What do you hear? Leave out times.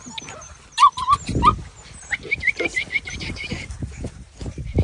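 Young mini Bernedoodle puppies whining and yipping.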